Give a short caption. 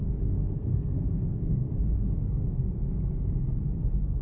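Honda N-BOX kei car's 660 cc naturally aspirated three-cylinder engine and road noise heard from inside the cabin while driving, a steady low rumble.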